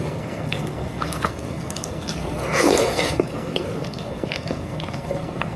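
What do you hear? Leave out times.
Fingers mixing wet pani bhat (water-soaked rice) in a stainless steel plate, scraping and tapping the metal in scattered sharp clicks, with chewing between.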